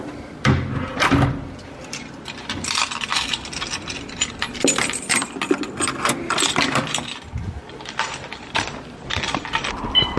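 Keys jangling and clinking, with irregular sharp clicks and knocks from a door's lever handle and lock as it is opened and shut.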